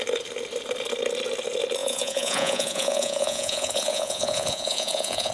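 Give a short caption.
Water poured into a glass jar of sliced fruit, running steadily with a pitch that rises as the jar fills.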